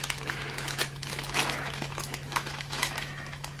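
Thin plastic zip-lock bag of LEGO parts crinkling and rustling in irregular little crackles as hands pull and fumble at its stubborn zip seal.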